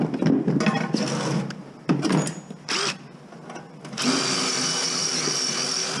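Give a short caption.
Sheet-metal computer case being taken apart by hand: repeated sharp metal clanks, clicks and rattles as parts are pried and knocked loose.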